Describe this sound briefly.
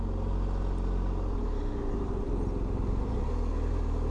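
A BMW R1250GS boxer-twin engine running steadily at riding speed, with wind and road noise.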